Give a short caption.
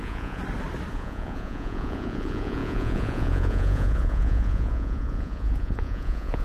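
A motor vehicle driving past close by.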